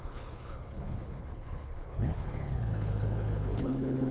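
Motorcycle riding sound: engine and road/wind rumble. About two seconds in, the engine revs up and holds a steady note, which steps up in pitch near the end.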